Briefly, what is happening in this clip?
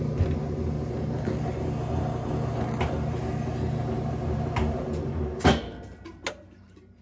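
Whirlpool direct-drive top-loading washer running with a steady motor hum.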